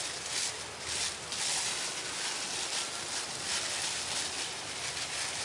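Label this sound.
plastic bag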